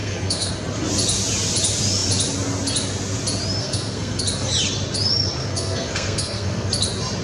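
Small birds calling: short high chips repeating about twice a second, with a few brief rising whistled notes, over a steady low hum.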